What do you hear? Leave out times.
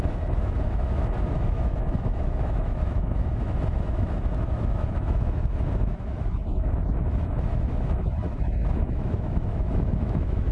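Yamaha FZ-07 motorcycle's parallel-twin engine running steadily at cruising speed, mixed with wind noise on the bike-mounted microphone.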